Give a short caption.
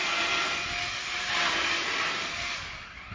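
A handheld power saw runs and cuts into the thick fibrous insulation lagging around a large pipe.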